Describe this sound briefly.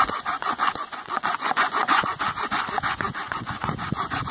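Small hand saw cutting through a dead branch held against the knee for firewood, quick even back-and-forth strokes.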